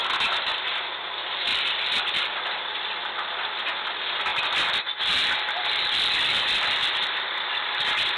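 Drilling rig floor machinery running steadily and loud: the rig's engines and floor equipment during a drill-pipe connection.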